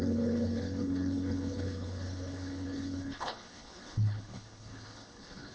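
The last notes of a guitar soundtrack dying away. After a soft click about three and a half seconds in, a faint, steady low hum.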